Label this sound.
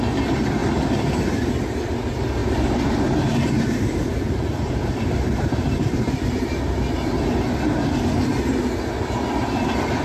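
passenger train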